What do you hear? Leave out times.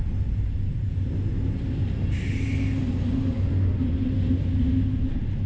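Band sawmill machinery running, a steady low rumble and hum.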